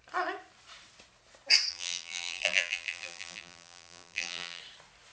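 A woman's high-pitched squeals and laughter coming over a video call, mixed with fabric rustling as a hoodie is pulled off over the head.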